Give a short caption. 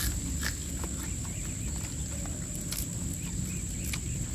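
Chewing of crisp fried grasshoppers, with scattered short crunches and clicks, over a steady high-pitched insect buzz.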